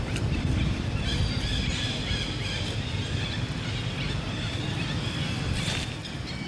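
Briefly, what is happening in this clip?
Outdoor ambience with birds chirping throughout, over a low steady background noise, and a few sharp clicks.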